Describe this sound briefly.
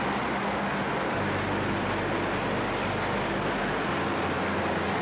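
Loud, steady industrial noise of an electric arc furnace melt shop: a dense, even hiss with a constant low electrical hum underneath.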